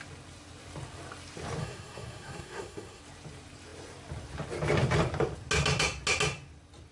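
Wooden spoon stirring and scraping through a thick tomato and pepper sauce in a large non-stick pot, then a quick run of sharp knocks of the spoon against the pot about five and a half seconds in.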